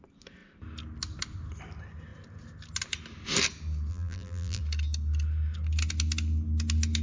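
A hand crimping tool squeezing insulated spade terminals onto fan wires: a series of sharp clicks and snips, some in quick clusters. A steady low hum comes in about halfway through.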